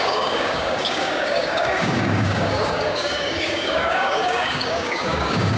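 A basketball being dribbled on a hardwood court, with a few low thuds, over a steady murmur of crowd voices in an arena.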